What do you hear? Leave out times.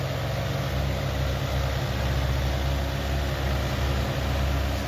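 Diesel engines of several New Holland tractors running hard together under load, hauling a heavily loaded sugarcane trailer through mud: a loud, steady low drone with a rapid throb.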